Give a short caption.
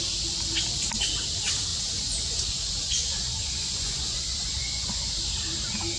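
Steady high-pitched drone of forest insects, with scattered faint clicks and rustles.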